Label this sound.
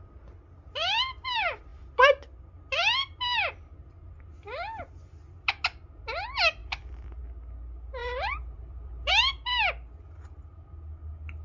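parakeet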